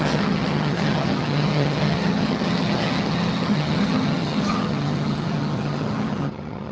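Steady drone of a large engine running, a low hum under a broad hiss, which cuts off suddenly near the end.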